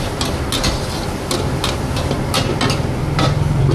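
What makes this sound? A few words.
wok spatula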